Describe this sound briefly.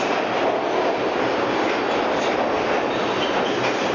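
R142 New York City subway train pulling out of an underground station and running past on the rails. A steady, loud rumble of wheels and motors, with irregular clacks as the wheels cross rail joints.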